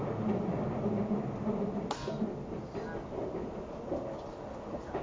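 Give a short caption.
Running noise of a Keisei Skyliner heard from inside the passenger car.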